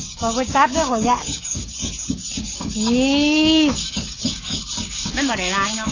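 People's voices in short bursts of talk, with one long drawn-out vocal sound about two and a half seconds in that rises and then falls in pitch, over a steady high hiss that pulses rapidly.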